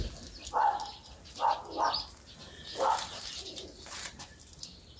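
A dog barking in about six short, faint, spaced barks. A single low thump comes just after the start.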